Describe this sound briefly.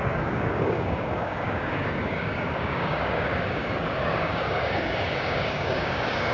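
Jet airliners' turbofan engines on landing approach passing low overhead: a whining rumble that swells and fades, its pitch sweeping as the first jet goes by. The engine sound dies down to a distant rumble.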